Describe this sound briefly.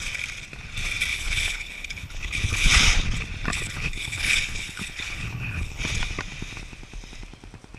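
Skis hissing and scraping over snow during downhill turns, with wind rumbling on the camera microphone.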